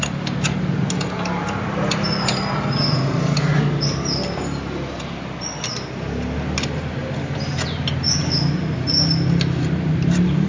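Small clicks and taps of hands working at a stripped motorbike engine's cylinder head and cam chain, over a low hum, with short bird chirps in the background.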